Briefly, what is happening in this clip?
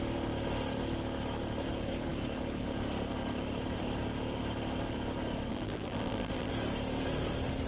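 Suzuki DR650's single-cylinder four-stroke engine running steadily while the motorcycle is ridden up a rocky gravel trail, its note rising and falling a little with the throttle.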